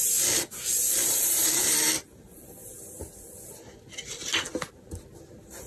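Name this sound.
airbrush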